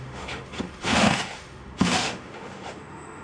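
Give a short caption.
Wooden moulding boards being handled on a sand-strewn cloth.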